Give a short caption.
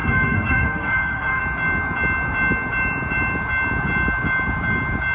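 Level crossing bells ringing steadily with a regular tick, while an approaching V/Line VLocity train sounds its horn.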